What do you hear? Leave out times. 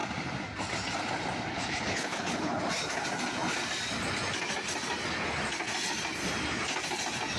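Freight train of coal hopper wagons rolling past close by, the wheels clattering over the rail joints in a steady, rapid clickety-clack.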